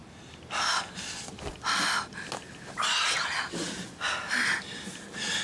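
A frightened woman breathing hard and gasping, with quick noisy breaths about once a second. A light click is heard about two and a half seconds in.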